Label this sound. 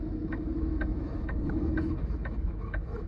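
truck engine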